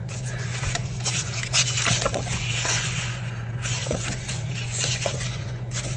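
Pages of a paper sticker book being flipped and handled, with light scattered rustles, taps and scrapes over a steady low hum.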